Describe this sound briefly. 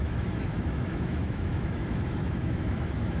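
Steady low cabin rumble inside a Boeing 787-9 as it taxis, from the engines at idle and the airframe rolling along the taxiway, with a faint steady hum over it.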